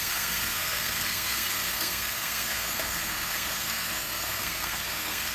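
Cooking oil with ginger paste and freshly added ground coriander and turmeric sizzling steadily in a kadai as the masala fries.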